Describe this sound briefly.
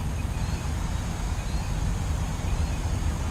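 Steady low wind noise on the microphone, with a few faint, short, high bird chirps.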